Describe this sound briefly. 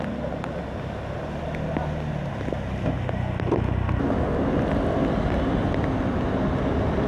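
Rain and traffic on a flooded street.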